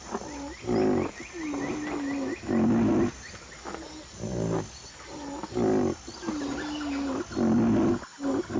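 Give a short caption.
Rhinoceros calling over and over.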